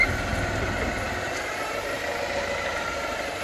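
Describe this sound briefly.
Clark forklift's engine running steadily while the forklift manoeuvres with a stack of wooden pallets on its forks.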